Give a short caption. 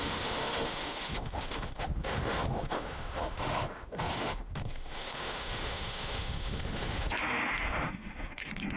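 Snowboard sliding and scraping over snow, with snow spraying onto a board-mounted camera and wind rushing on its microphone.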